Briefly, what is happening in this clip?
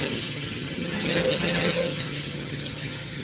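Tatra T6A5 tram running on its rails, heard from inside the car.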